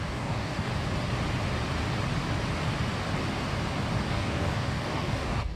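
Waterfall rushing steadily: Minneopa Falls pouring over a rock ledge, an even hiss of falling water.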